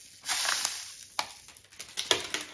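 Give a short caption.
Granulated white sugar pouring into a mixing bowl on a kitchen scale.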